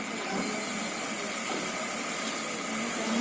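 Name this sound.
background noise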